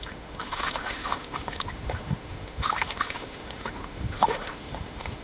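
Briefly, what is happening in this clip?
Shallow muddy water splashing and sloshing in irregular bursts as hands grope through it and grab fish.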